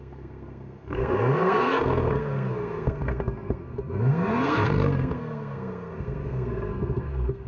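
BMW M2's 3.0-litre turbocharged N55 inline-six idling, then revved three times through the M Performance exhaust with titanium tips, each rev climbing in pitch and falling back to idle. The revs start about a second in, around four seconds in, and near the end.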